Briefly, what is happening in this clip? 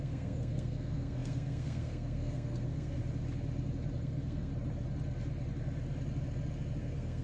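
Large military truck engine idling steadily, an even low rumble.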